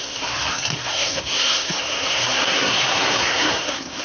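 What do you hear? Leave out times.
Rustling and scraping of a caver crawling through a tight, muddy cave passage, body and gear rubbing on mud and rock, with a few sharp knocks.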